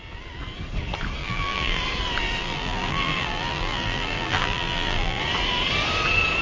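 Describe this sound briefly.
The electric motor and gearbox of a 1/7-scale MK-07 RC Jeep crawler whine, the pitch wavering up and down with the throttle.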